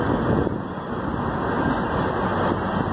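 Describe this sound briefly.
Freight train of tank cars and a covered hopper rolling past close by: a steady rumble and rush of steel wheels on rail.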